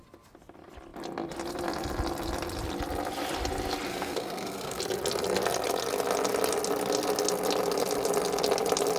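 Old engine coolant pouring from a loosened radiator drain bung and splashing into a plastic drain pan. It starts about a second in after a few small clicks, then runs as a steady splashing stream.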